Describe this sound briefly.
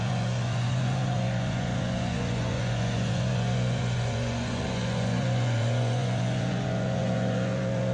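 Small gas engines running.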